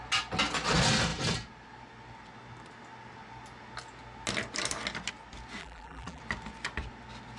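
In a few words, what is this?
drill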